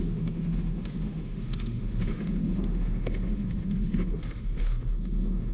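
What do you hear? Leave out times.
Mountain bike riding over a dirt trail: a steady low rumble of tyres and riding noise, with a few sharp clanks and rattles from the bike as it goes over bumps.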